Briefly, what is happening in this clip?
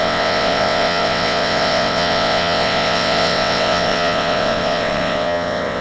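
Sanyo Denki San Ace 80 DC cooling fan running on a transistor circuit, a whine with a rush of air.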